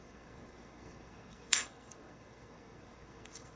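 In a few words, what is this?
switch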